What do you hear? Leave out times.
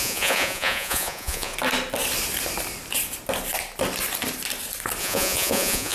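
A deck of tarot cards handled and shuffled by hand: irregular soft slides, flicks and taps of card on card and on the tabletop.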